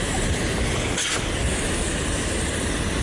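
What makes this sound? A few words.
garden hose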